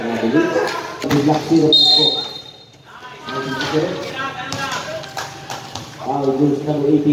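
Voices calling out during a basketball game, with a short blast of a referee's whistle about one and a half seconds in and a few thuds of the ball bouncing on the concrete court.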